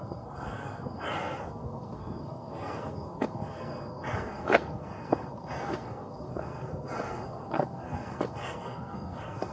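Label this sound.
footsteps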